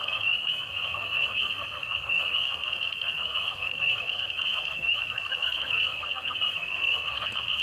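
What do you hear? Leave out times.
A dense spring chorus of frogs calling without a break: a steady wall of high-pitched calls, with a fainter, lower layer of calls beneath.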